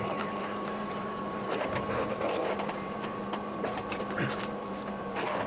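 Steady electrical hum with a constant low tone and a fainter higher one, broken by a few brief knocks and rustles about one and a half, two and a half and five and a half seconds in.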